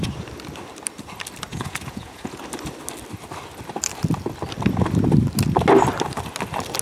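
Hoofbeats of a cantering horse on a soft wood-chip and grass surface, with the heaviest thud about five and a half seconds in as it jumps the bank.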